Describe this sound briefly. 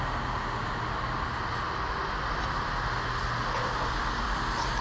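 A steady low hum of shop noise runs through several cut-together clips.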